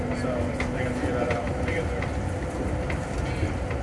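Inside a moving MIA Mover car, a rubber-tyred automated people mover: a steady rumble from the guideway, with a hum that stops about a second in and scattered light clicks.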